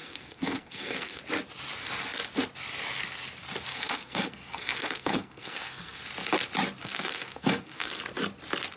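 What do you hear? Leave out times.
Hands squeezing, kneading and pulling apart soft slime, making a busy run of small crackles and pops as air pockets burst.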